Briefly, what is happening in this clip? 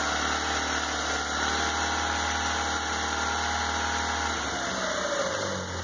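Chrysler 2.0L DOHC 16-valve 420A four-cylinder engine running with an unexplained noise the owner wants diagnosed.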